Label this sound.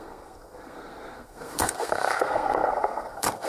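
rifle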